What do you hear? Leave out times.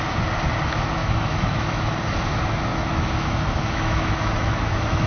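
Claas Lexion 450 combine harvester running under load while cutting wheat: a steady drone of the engine and threshing machinery with a constant hum.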